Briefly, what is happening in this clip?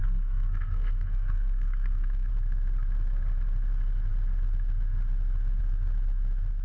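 Ikarus C42's 100 hp Rotax four-cylinder engine and propeller running steadily at low power while the aircraft taxis.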